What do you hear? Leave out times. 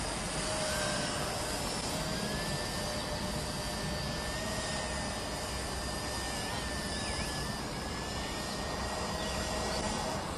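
Small drone's propellers giving a faint, steady whine of several held tones that waver slightly in pitch as it flies overhead.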